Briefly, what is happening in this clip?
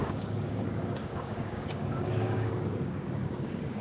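Street traffic.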